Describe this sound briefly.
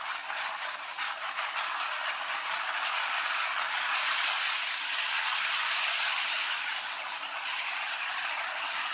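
Potassium chlorate and flour fuse burning with a steady hiss.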